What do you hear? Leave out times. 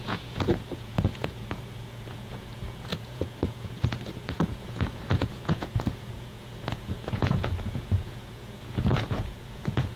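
Kitten's paws and claws tapping and scuffing on a fabric couch cushion as it tumbles after its own tail: irregular short taps in uneven clusters.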